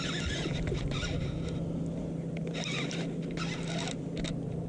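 A boat's motor hums steadily, with a few short bursts of higher hissing or whirring over it.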